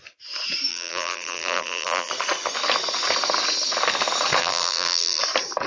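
Plastic toy playset's spinning top whirring, with a steady hiss and rapid small clicks and rattles.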